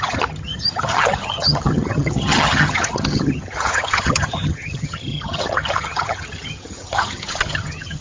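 Irregular sloshing and splashing of shallow pond water with rustling, over a low rumble.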